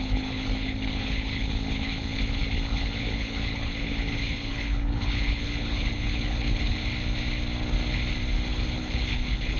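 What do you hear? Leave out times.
Yamaha Cygnus scooter's single-cylinder engine running steadily at cruising speed, under a strong rush of wind and road noise.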